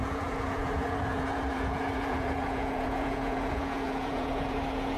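A steady mechanical hum with one constant low tone over a background hiss, unchanging throughout.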